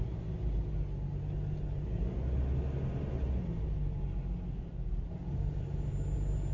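Inside the cab of a 2018 Ford Ranger with the 2.2 L four-cylinder turbodiesel, driving at low road speed: a steady low rumble of engine and road noise. The engine is running normally again, its cracked turbo inlet hose replaced.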